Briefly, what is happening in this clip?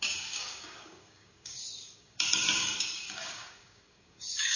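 A metal spoon scraping and knocking against the inside of a large cooking pot as cooked biryani rice is scooped out onto a plate, in about seven separate strokes.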